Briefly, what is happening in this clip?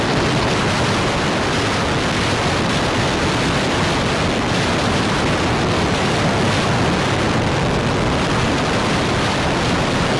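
Loud, steady wind buffeting on the microphone over the Bajaj Pulsar 220's single-cylinder engine and road noise at highway speed.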